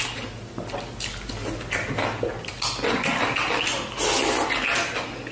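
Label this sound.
eating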